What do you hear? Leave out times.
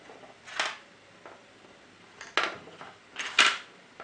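Steel combination wrenches clinking and knocking as they are picked up off a hardboard bench and slid into the slots of a wooden wrench rack. The clinks come irregularly.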